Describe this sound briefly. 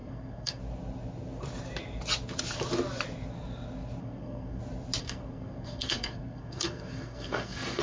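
Paper planner pages and washi tape being handled: scattered light taps, clicks and short rustles as tape strips are laid and pressed onto the paper.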